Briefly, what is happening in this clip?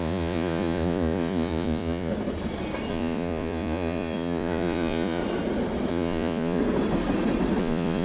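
Freight train tank cars and covered hoppers rolling past, wheels clicking and clattering over the rail joints.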